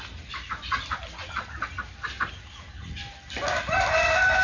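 A run of short, quick clucks, about five a second, then about three and a half seconds in a rooster starts crowing: one long, loud call.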